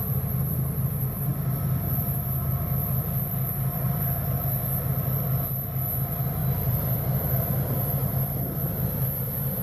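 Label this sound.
diesel locomotive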